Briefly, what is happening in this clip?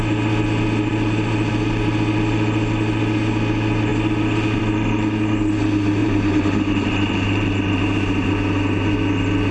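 Motorcycle engine running steadily at cruising speed.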